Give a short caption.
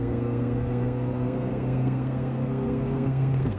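Honda CR-V four-cylinder engine heard from inside the cabin, pulling in gear with its pitch slowly rising.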